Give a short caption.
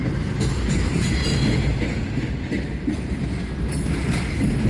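Double-stack intermodal freight cars rolling past at close range: a steady low rumble of steel wheels on rail.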